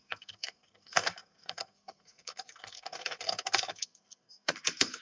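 Screwdriver backing out screws from the plastic base of an Acer Aspire 7535 laptop: a run of sharp clicks and light rattles, with a denser clatter of clicks about three seconds in.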